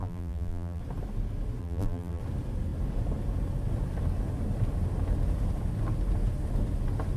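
Car driving along a dirt forest road, heard from inside the cabin: a steady low rumble of engine and tyres on the dirt, with a few faint clicks.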